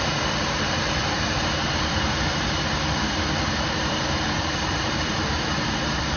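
Steady fan and blower noise, a constant airy hiss with a faint hum under it.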